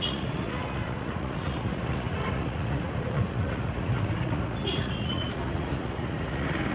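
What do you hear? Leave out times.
Steady street traffic noise, with a few short vehicle horn toots scattered through it.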